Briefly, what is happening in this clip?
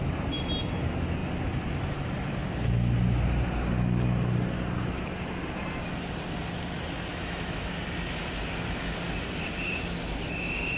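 Mercedes-Benz E-Class sedan with a 2.0-litre turbocharged engine running as it drives slowly across the lot.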